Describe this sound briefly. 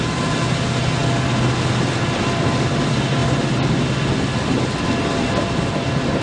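Diesel freight train sounds: locomotive engines drone steadily while the freight cars roll by with rail clatter and wheel squeal.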